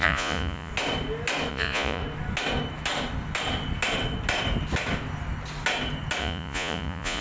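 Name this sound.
hammer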